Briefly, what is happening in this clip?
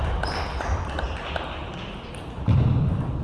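Table tennis balls ticking off bats and tables around a sports hall in irregular sharp clicks, with three dull thumps.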